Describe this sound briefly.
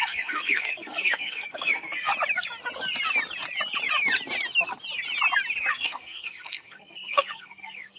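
A flock of chickens clucking.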